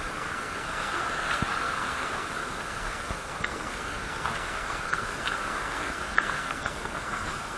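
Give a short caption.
Shallow seawater washing and sloshing steadily around rocks, with a few faint clicks or small splashes.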